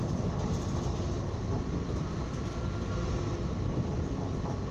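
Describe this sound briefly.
Train running steadily at speed, heard from on board: a continuous rumble of wheels on the rails, with some track clatter.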